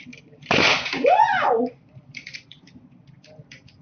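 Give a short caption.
Hockey card packaging being handled and opened by hand.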